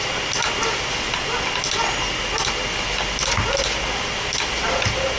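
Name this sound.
computer keyboard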